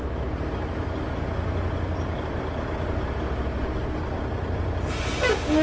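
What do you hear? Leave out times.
A heavy diesel engine running steadily at idle.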